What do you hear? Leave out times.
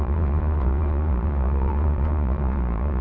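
Engine of a kempang motor passenger boat running steadily under way, a constant deep drone with a steady hum above it.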